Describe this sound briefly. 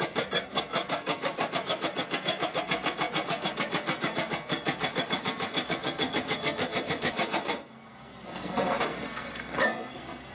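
FI-20 hydraulic rock breaker on an excavator hammering its chisel into rock.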